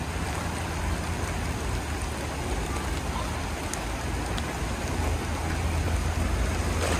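Light rain falling steadily, a soft even hiss, with a faint drip about three and a half seconds in.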